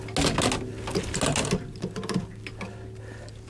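Rattling and clattering in the boat as a freshly netted catfish and the landing gear are handled: two quick bursts of clicks about 0.5 and 1.5 seconds in, then a few fainter ones, over a steady low hum.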